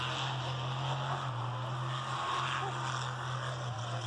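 Monster truck engine running at a steady drone, its pitch dipping and rising slightly a couple of times as the throttle changes, with a wide noisy rush over it.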